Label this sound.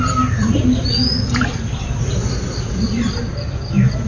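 rooster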